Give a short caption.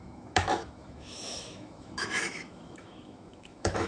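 Close-up eating sounds: spicy instant noodles and boiled egg being chewed, with a metal fork clicking and scraping against the plate in repeated sharp clicks.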